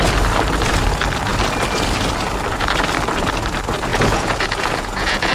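Riding a fat bike over a rough dirt bush track: a steady low rumble of wind on the camera and tyres on the ground, with scattered knocks and rattles.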